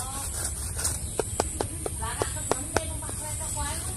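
A few sharp taps as a small plastic insecticide container is dabbed and rubbed against scraped mango bark, over a steady high hiss.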